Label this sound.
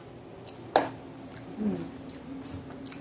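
clicks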